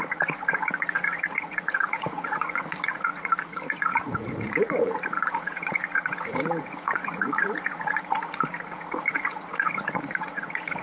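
Underwater ambience of a shallow rocky stream, recorded underwater: trickling water gives a constant irregular patter of small pops, ticks and bubbling, with a few low gurgles, over a faint steady low hum.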